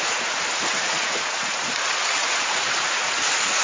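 Fast-flowing flood water rushing past, a steady hiss with no pauses.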